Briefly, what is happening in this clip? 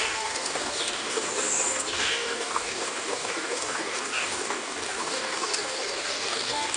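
Water trickling and splashing steadily, like a small stream over rocks, with short bird calls now and then.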